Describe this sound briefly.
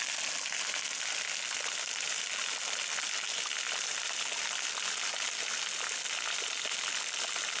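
Spring-fed waterfall of many thin streams falling from a mossy rock overhang, its drops pattering like heavy rain: a steady, high hiss.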